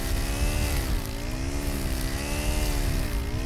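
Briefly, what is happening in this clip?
Stihl FS 90R string trimmer's 4-MIX engine running at high revs, spinning .105 trimmer line through tall dry grass.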